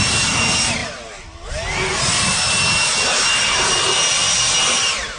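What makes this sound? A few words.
leaf blower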